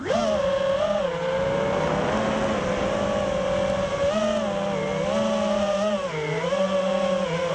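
5-inch FPV quadcopter's brushless motors (XING X2207) whining as it flies, the pitch swinging up and down with the throttle. A sharp rise to a high whine right at the start breaks off suddenly, then the motors keep on with repeated swells.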